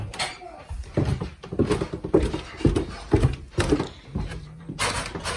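Footsteps going down wooden stairs: a run of irregular, hollow thumps about twice a second, with a brief rustle near the end.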